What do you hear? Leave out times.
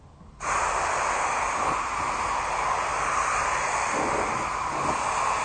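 A steady hiss that runs in long stretches, stopping and starting again several times with short breaks.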